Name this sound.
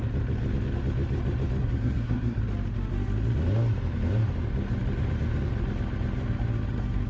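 motorcycle engine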